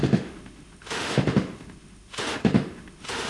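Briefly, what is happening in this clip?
Kord 12.7 mm heavy machine gun firing.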